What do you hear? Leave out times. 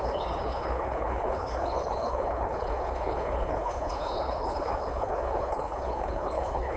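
Small forest stream cascading over rocks, rushing steadily, with songbirds chirping and calling above it.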